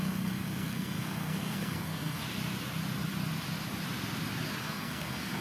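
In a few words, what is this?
vehicle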